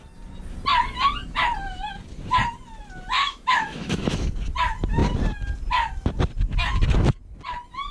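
Puppy whining and yelping in a run of about a dozen short, high-pitched cries that bend up and down in pitch, with rubbing and bumping from the camera being handled.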